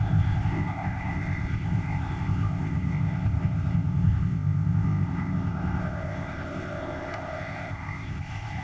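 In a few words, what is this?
motorcycle engine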